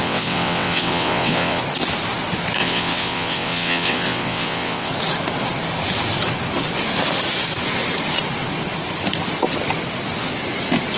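A curved-bladed hand tool chopping into grassy soil: four sharp strikes about half a second apart, then quieter scraping and rustling of torn-up earth and turf with a few soft knocks. A steady high chirring of insects runs underneath.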